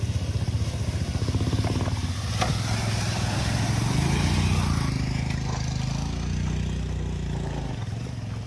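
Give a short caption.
A vehicle engine running.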